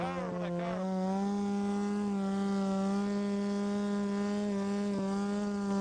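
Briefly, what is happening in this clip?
Ski-Doo 700 snowmobile's two-stroke engine running hard at a high, steady pitch while riding through snow.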